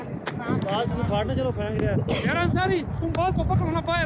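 Players' voices calling out across an open cricket ground, with a couple of sharp knocks, about half a second and two seconds in.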